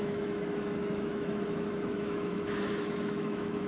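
Holztek PRO-R4F CNC nesting router and its dust extraction running with a steady hum and a constant mid-pitched tone. Brief scraping rustles come about two and a half seconds in and again near the end, as cut board strips are lifted off the table.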